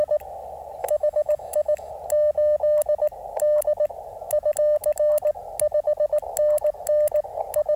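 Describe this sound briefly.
Morse code (CW) from a ham radio receiver: a slow-sent keyed tone at one steady pitch, heard through a band of receiver static.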